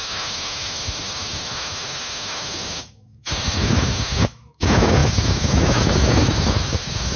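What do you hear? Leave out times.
Compressed-air spray gun hissing as it sprays adhesive onto neoprene, in three long bursts that start and stop abruptly.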